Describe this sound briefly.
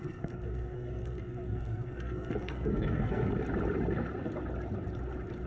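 Muffled underwater sound through a GoPro's dive housing.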